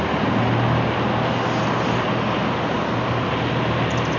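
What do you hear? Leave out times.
A low motor-vehicle engine hum over steady outdoor traffic noise.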